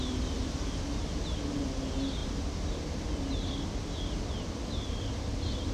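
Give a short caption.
Outdoor ambience: a steady background rush with small birds chirping repeatedly and a faint low hum underneath.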